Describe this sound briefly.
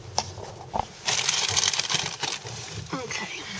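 Car driving, heard from inside the cabin as it turns around.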